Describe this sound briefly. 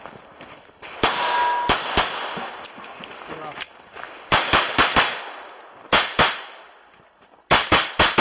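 Rapid pistol fire, mostly quick pairs and short strings with pauses between, mixed with the clang of steel targets being hit, some of them ringing on briefly.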